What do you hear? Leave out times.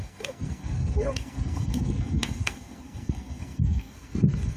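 Hound puppies whimpering.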